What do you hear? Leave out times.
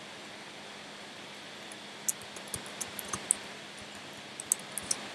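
Computer keyboard keys clicking.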